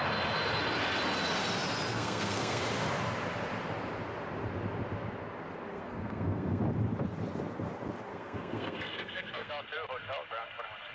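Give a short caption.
Four-engine KLM Boeing 747 jet passing low overhead on final approach.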